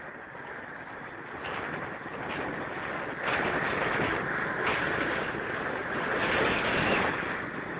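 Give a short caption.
Wind rushing over the microphone, mixed with engine and tyre noise from a vehicle travelling along a road.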